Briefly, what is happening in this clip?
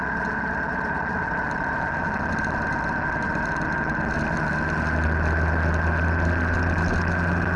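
Motorcycle engine running steadily at cruising speed, with road and wind noise from a camera mounted on the moving bike.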